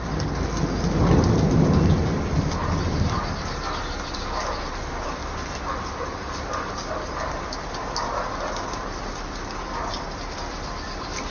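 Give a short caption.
Steady rain falling on leaves and water, an even hiss dotted with many small drop ticks.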